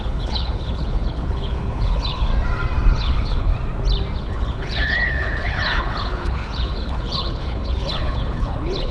Poznan, Jana III Sobieskiego housing estate - urban void algorithm
tall apartment buildings create a concrete tank that nicely reverberates any sound made among its space. gives an impression of being in great void. kids playing in the sandbox. grandmas walking kids around play area.
Poznan, Poland, 18 April 2014, ~10:00